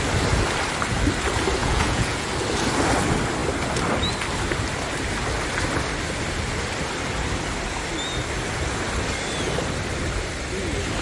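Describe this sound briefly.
Small Gulf surf waves washing onto the shore with wind buffeting the microphone, a steady wash of noise.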